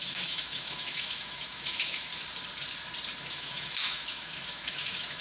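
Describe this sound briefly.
Kitchen tap running into a sink with a steady hiss of water, likely rinsing produce.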